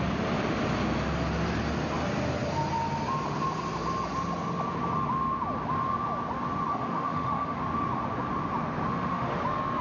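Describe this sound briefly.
E-One fire engines responding with sirens over heavy truck engine and road noise.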